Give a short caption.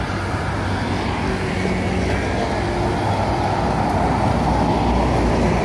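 Road traffic on the street alongside.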